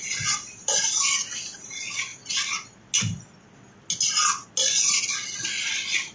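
Metal spoon scraping and stirring brinjal masala in a stainless steel pan, in a series of short strokes with brief pauses.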